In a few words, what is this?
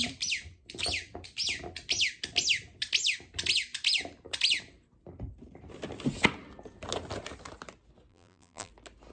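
squeaky toy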